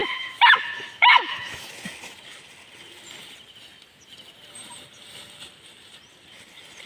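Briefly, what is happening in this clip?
Puppy yapping in play.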